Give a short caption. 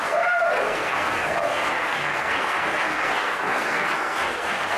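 Audience applauding steadily.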